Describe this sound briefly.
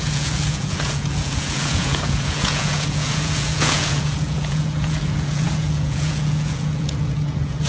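Plastic bags rustling and crinkling in several short bursts as bags of goods are handled, over a continuous low steady hum like an idling engine.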